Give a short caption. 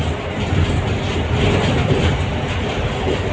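Electric trolleybus in motion, heard from inside the cabin: a steady rumble with a faint motor whine that slowly rises and falls with speed, and scattered knocks and rattles from the body.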